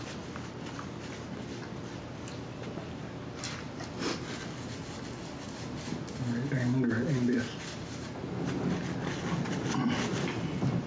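Close-up eating sounds: crab leg shells being cracked and picked apart by hand, with chewing and mouth noises as scattered clicks and crackles. There is a brief murmur of voice about six seconds in and a sharp crack near the end.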